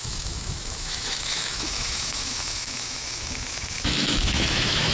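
Sliced onions and jalapeños sizzling in oil on a flat-top griddle, a steady hiss with a single click about two seconds in. About four seconds in the sound suddenly gets louder as a metal spatula scoops up the vegetables.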